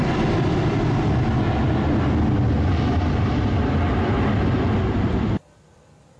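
Boeing 737 jet engines at take-off thrust as the airliner climbs out, a loud, steady, deep roar that cuts off suddenly about five and a half seconds in.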